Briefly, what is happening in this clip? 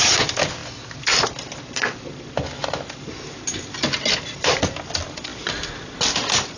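Hands handling card stock and paper-crafting tools on a craft table.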